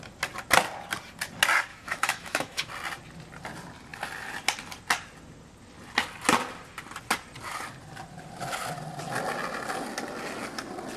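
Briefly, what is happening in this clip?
Skateboard on asphalt: the wheels roll and grind, and the board lands or hits the ground with many sharp clacks during flatground tricks.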